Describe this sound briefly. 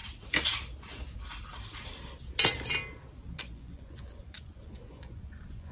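Metal spoon clinking and scraping against a stainless steel mixing bowl and a baking sheet while scooping mashed potato filling into potato skins.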